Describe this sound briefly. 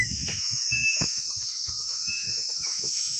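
A steady, high-pitched insect chorus.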